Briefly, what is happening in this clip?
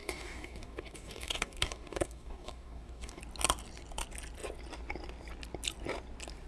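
Close-miked chewing of saucy chicken wings, with many short, sharp crunches and clicks scattered through it as the meat and skin are bitten and worked in the mouth.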